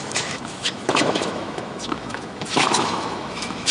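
A few sharp knocks of a tennis ball, struck by rackets and bouncing on a hard court, spaced a second or more apart over a faint arena hush.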